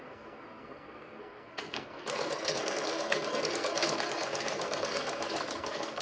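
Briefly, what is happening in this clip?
Sewing machine stitching fabric in three runs of rapid, even needle strokes, with short pauses between them.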